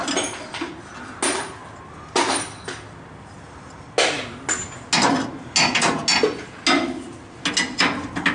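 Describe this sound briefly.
Hand tools clinking on a truck's bumper-bracket bolts: a socket and wrench being fitted and worked, giving irregular sharp metallic clicks and knocks.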